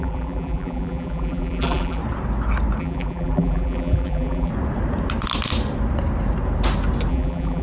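A corn straw stirring a thick blended smoothie in a stainless steel tumbler: soft scrapes and knocks, with a quick run of sharp clicks a little past halfway.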